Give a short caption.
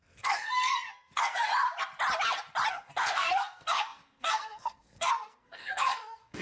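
Boston terrier barking and yowling in a string of short cries, each bending up and down in pitch.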